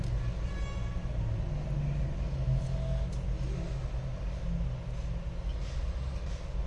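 Steady low background rumble, with a few faint light clicks and taps of small hand tools being handled.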